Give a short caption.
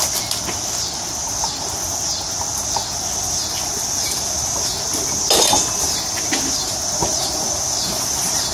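A steady high insect buzz, softly pulsing, with a few light clicks and knocks of metal parts being handled at a motorcycle's rear wheel.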